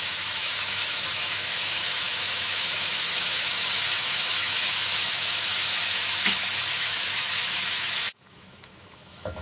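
Spice paste frying in oil in a pan, a steady sizzle as a metal spatula stirs it, cutting off suddenly about two thirds of the way through. After it, a few quieter knocks and scrapes of the spatula in the pan as the sauce is stirred.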